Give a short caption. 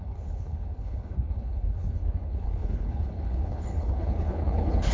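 Coupled diesel-electric locomotives running light engine, approaching and passing: a low engine rumble grows steadily louder.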